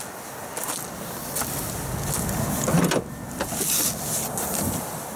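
Vauxhall Zafira tailgate being opened: a few clicks and knocks from the latch and lid, the loudest about three seconds in.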